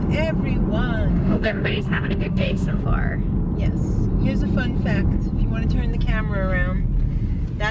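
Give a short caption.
Women talking inside a moving car, over steady low road and engine noise in the cabin.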